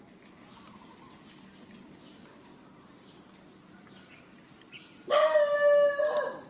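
A young macaque cries out about five seconds in: one loud, steady-pitched wail lasting about a second that breaks into a shorter second part. Faint chirping runs underneath before it.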